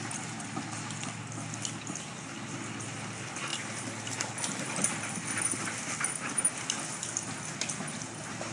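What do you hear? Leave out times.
Dogs moving about.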